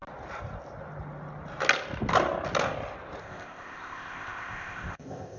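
Skateboard on concrete: three sharp clacks of the board striking the ground, about one and a half seconds in and close together, over a steady background rush.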